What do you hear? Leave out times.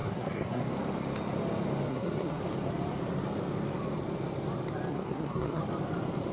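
Diesel locomotive engine rumbling as a passenger train approaches, growing steadily louder, the engine working hard with dark exhaust smoke.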